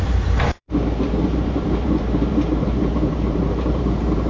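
Steady low road rumble of a car driving. It cuts out briefly under a second in, then carries on evenly.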